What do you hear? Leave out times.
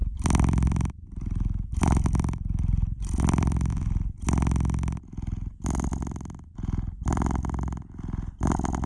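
Domestic cat purring steadily and close.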